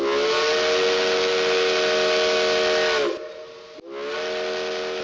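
Steam locomotive whistle sounding a chord of several tones over a rush of steam: one long blast of about three seconds that sags in pitch as it cuts off, then, after a short gap, a second blast that rises into pitch and slowly fades.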